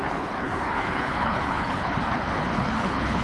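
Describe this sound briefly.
Motorway traffic: articulated lorries and cars passing at speed.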